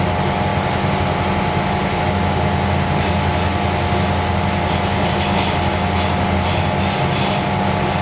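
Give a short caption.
Inside a passenger train carriage as the train rolls into its terminal station: a steady low hum and rumble.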